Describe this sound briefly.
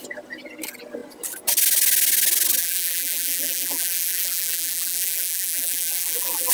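Sandpaper rubbed by hand along teak wood cage slats.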